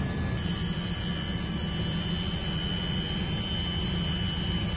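Helicopter engine and rotor noise heard from inside the cabin: a loud, steady rumble. A steady high whine comes in about half a second in and holds.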